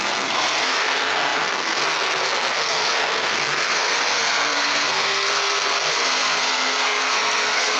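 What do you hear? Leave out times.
Monster truck's supercharged V8 engine held at high revs as the truck spins donuts, a loud, steady engine note with little change in pitch.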